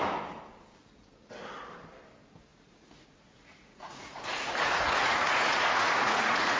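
A sharp click of snooker balls right at the start, then about four seconds in the audience breaks into steady applause.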